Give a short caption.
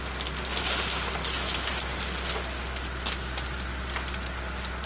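Burning wood crackling and popping, with irregular sharp snaps over a steady hiss.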